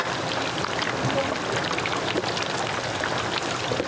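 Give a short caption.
Battered chicken deep-frying in a wide pan of hot oil: a steady, dense sizzle and crackle of bubbling oil.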